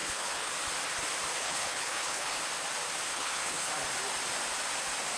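Steady rush of running water, loud and even.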